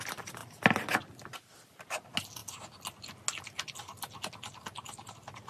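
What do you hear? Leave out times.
Close-up chewing and biting sounds of someone eating cheese Buldak cup noodles and a sausage on a stick, in irregular short crunches and chews with quiet pauses between.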